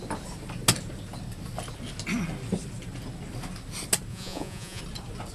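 Sharp clicks and knocks of a blitz chess game: chess clock buttons being pressed and pieces set down on the board, four distinct ones with the loudest about half a second in, over a steady background hum.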